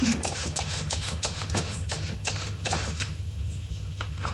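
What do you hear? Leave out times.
A baby goat pulling at, tearing and chewing fresh grass in a wooden crate: a dense, faint run of rustling, tearing and crunching.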